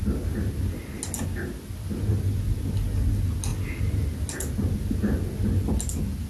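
Computer mouse button clicks, some as quick double-clicks, four bursts spread a second or more apart, over a low rumble.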